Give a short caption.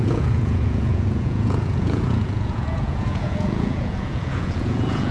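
Street traffic: motorcycle tricycles and other vehicles running along the road in a steady low rumble, with people's voices in the background.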